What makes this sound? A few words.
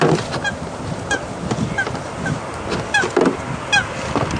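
goose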